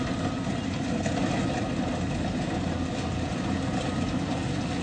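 Rice combine harvester's diesel engine running steadily and loudly, an even mechanical drone with no change in pitch.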